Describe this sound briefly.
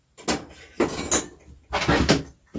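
A chainsaw being handled and set down on a wooden workbench.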